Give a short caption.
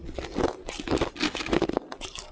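Close-up crunching of coloured ice being bitten and chewed: a dense, irregular run of sharp cracks and crunches.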